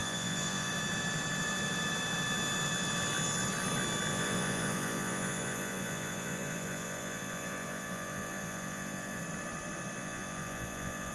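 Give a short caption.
Direct-drive brushless hub motor (48V/52V 1000W) in a 20-inch rear wheel, spinning freely under throttle.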